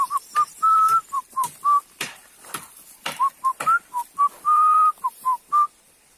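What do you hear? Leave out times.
A person whistling a string of short notes, some sliding up or down and a couple held a little longer, with sharp clicks among them.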